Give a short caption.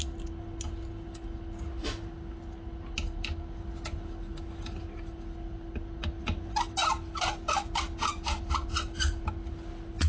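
Hand-handling noise from reassembling an old Hitachi router: scattered small clicks and taps of parts on the housing.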